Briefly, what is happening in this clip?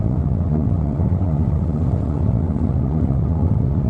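Strong gale-force wind buffeting the microphone: a loud, steady low rumble.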